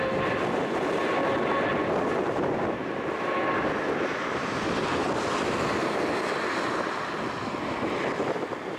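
Jet engines of a departing Boeing 777-300 running at takeoff power: a loud, steady rumble with a few whining tones that fade out about three and a half seconds in, the noise slowly dropping off as the aircraft moves away.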